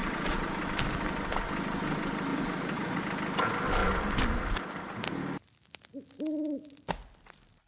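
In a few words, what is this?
owl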